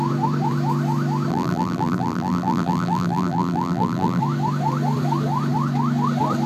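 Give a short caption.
Fire engine siren in a fast yelp.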